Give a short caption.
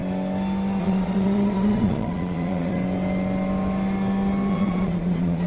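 Hyundai i30N TCR race car's turbocharged 2.0-litre four-cylinder engine heard from inside the cockpit. It brakes hard from top speed through a run of blipped downshifts, the pitch falling in steps.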